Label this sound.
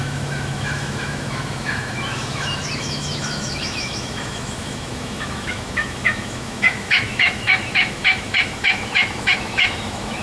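turkey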